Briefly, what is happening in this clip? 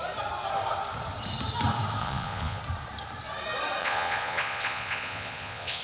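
Basketball game play on a hardwood court in a large gym: the ball bouncing, short high sneaker squeaks, and indistinct shouts from players and onlookers.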